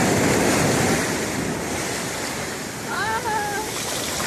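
Ocean surf: a wave washing in over the sand around the feet, loudest at the start and easing over a second or two into steady surf noise.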